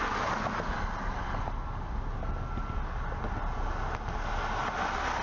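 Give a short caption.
Steady road and tyre noise with a low rumble, heard from inside a moving car.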